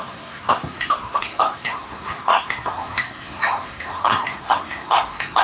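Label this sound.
drop spindle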